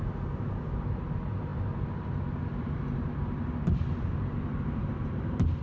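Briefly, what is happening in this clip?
A steady low mechanical hum or rumble, like a motor running.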